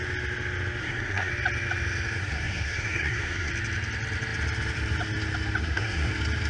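Snowmobile engine running steadily as the sled rides over snow, a constant drone with a low rumble beneath it.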